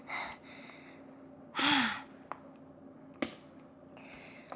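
A child's voice making quick breathy puffs, then a loud breathy gasp about two seconds in, followed by two sharp clicks and fainter breaths.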